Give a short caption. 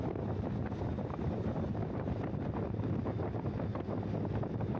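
Steady running noise from a vehicle on the move: a low engine hum under heavy wind buffeting on the microphone.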